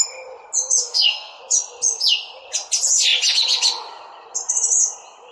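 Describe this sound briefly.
Small birds chirping and calling in quick, varied high notes, one busy chorus of twitters and short downswept calls.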